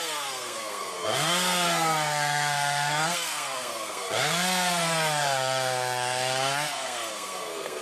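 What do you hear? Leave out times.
Ported Stihl 031 AV two-stroke chainsaw bucking a log into rounds.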